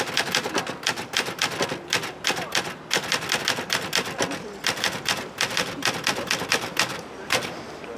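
Portable typewriter being typed on: keys striking in quick, uneven runs of sharp clacks, stopping near the end.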